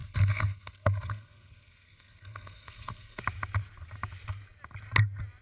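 Handling noise on a pole-mounted action camera: rubbing and repeated knocks over a low rumble from skis sliding on packed snow during a tow up a surface ski lift, with a sharp knock near the end.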